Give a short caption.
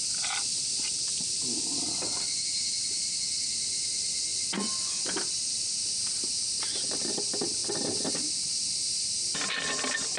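A steady high-pitched insect chorus droning.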